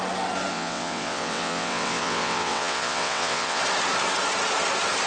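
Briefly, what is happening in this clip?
Rice combine harvester running steadily as it reaps flattened, lodged rice: a loud, even engine and machinery noise with a steady low hum under it.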